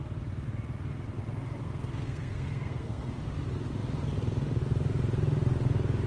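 Low, steady rumble of a motor vehicle's engine, growing louder toward a peak about four and a half seconds in, as if passing close by.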